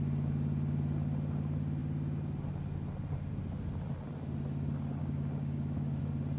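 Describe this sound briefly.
V8 of a 1974 C3 Corvette running through side-exit exhaust pipes while driving, heard from the open cockpit.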